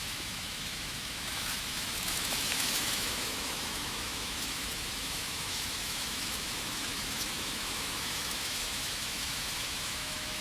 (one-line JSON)
{"title": "počerady Česká republika - rakosí ve větru", "date": "2016-12-02 13:31:00", "latitude": "50.42", "longitude": "13.66", "altitude": "250", "timezone": "Europe/Prague"}